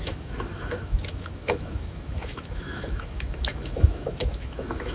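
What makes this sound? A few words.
metal parts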